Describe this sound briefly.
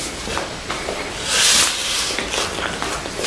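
Empty cardboard box scraping and sliding across the floor in uneven pushes as a crawling baby shoves it along.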